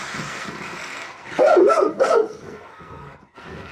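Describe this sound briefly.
Large dog barking in clusters of loud barks.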